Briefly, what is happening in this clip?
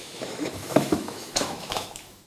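Foil trading-card pack wrappers crinkling in irregular bursts as they are handled and pulled open by hand.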